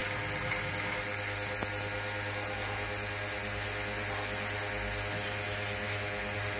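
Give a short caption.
Pressure washer running steadily, its jet of water hissing as it sprays over an outboard engine block.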